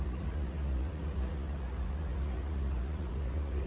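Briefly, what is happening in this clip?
Steady low hum and rumble, even throughout, with no speech.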